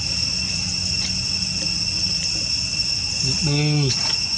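A steady insect chorus of crickets or cicadas, a constant high buzzing in several bands. About three and a half seconds in, a short low-pitched voice call of about half a second rises over it, the loudest sound.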